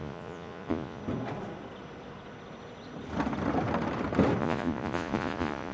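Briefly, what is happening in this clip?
Refuse truck's bin lifter working: motorised whirring as wheelie bins are lifted and tipped.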